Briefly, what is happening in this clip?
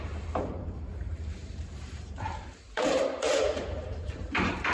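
Drywall finishing tools clacking and scraping as joint compound is worked onto a wall.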